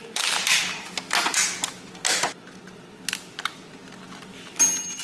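Thin clear plastic clamshell food container crackling and clicking as it is flexed open and handled, in several short bursts.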